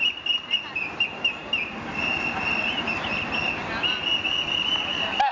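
Protest whistles blown by a marching crowd: a shrill, steady whistling held almost without a break over the general noise of the crowd, with a few shouted voices in the first half.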